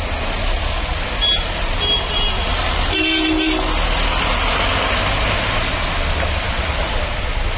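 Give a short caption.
Traffic on a flooded street: car tyres hissing through standing water over the low rumble of running engines.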